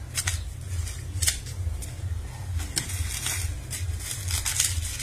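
Dry corn husks crackling and tearing in short, irregular rustles as ears of corn are husked by hand, over a low steady rumble.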